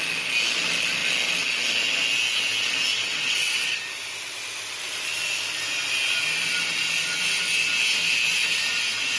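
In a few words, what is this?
angle grinder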